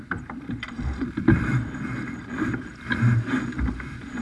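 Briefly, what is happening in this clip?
Wind and water rushing past a Farr 280 racing sportsboat, heard on a deck-mounted camera. Scattered knocks and clatters of crew and rigging come through while the spinnaker is hoisted.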